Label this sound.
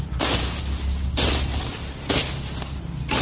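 impacts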